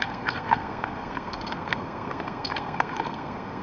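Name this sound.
metal objects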